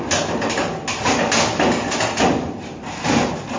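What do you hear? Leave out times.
A backpack being pushed and shoved into a narrow metal locker that is too small for it: irregular rustling and scraping with knocks against the locker.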